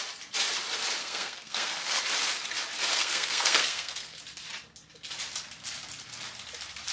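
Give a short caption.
Plastic mailer bag crinkling and rustling as it is handled and opened, with plastic-wrapped items pulled out.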